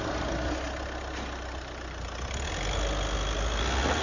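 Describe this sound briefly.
Volkswagen Amarok pickup's engine running under load as it pushes through deep snow.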